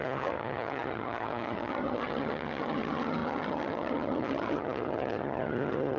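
Military jet aircraft in an aerobatic display: a loud, steady rushing engine noise with a slowly sliding pitch and a crackle through the middle.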